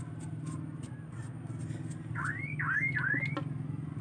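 A toothbrush scrubbing the bark of a potted grapevine's trunk in short scratchy strokes, to work pests out of the crevices, over a steady low hum. About halfway through, three quick rising whistles sound in a row.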